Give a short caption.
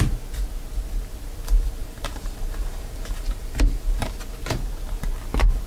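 Stiff glossy baseball trading cards handled in the hands, slid off the stack one by one and tapped square.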